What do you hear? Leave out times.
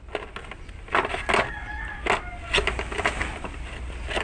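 A kitten playing with a small pillow.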